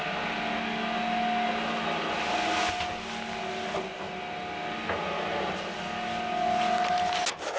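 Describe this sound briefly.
An old Express electric lift car travelling between floors, with a steady whine and rumble from its machinery.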